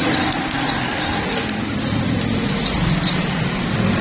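Steady low background rumble, with a few light clicks from fingers pressing along the plastic frame of an Oppo A57 smartphone.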